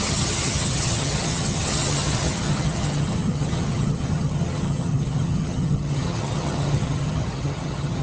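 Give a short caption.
Wind noise on the microphone: a steady low rumble of airflow.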